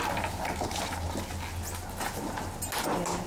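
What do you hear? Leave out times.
Audience applauding. A few scattered claps come first.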